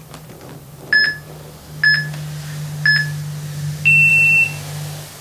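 Workout interval timer counting down: three short beeps about a second apart, then one longer, higher-pitched beep marking the end of the interval.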